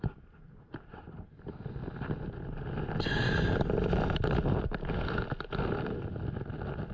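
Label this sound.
wind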